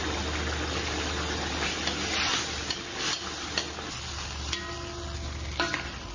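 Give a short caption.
Beef and sauce bubbling and sizzling in a hot wok while a thin cornstarch slurry is stirred in to thicken it, with a few knocks of the spatula against the wok.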